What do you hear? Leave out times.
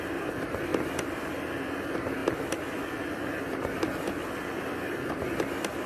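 Small robot vacuum cleaner running, its motor and brushes giving a steady whirring hum with faint ticks.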